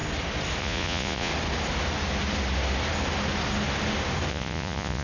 Maribor, Slovenia - urban rain with birds
seeking shelter from the rain, i found myself in the covered entryway at the back of an apartment building, slightly away from the main road and it's wall of traffic noise. as the rain subsided a few birds began exclaiming their relief at it's end.
26 August 2012, 12:48